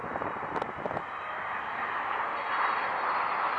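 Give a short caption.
Boeing 787-8 airliner on final approach.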